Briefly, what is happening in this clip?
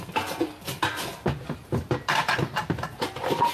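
A wooden spatula scraping and knocking against a nonstick air fryer basket as crinkle-cut fries are tossed around in it: a quick run of clicks and scrapes.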